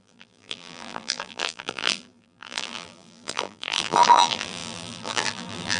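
Plastic snack pouch crinkling and crackling in bursts as it is squeezed to push out a sauce-coated spicy duck wing, loudest about three and a half seconds in as the wing slides out onto the plate.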